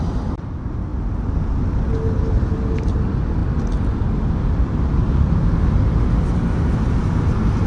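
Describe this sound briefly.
Single-deck buses running and manoeuvring slowly at a bus terminus, over steady traffic noise.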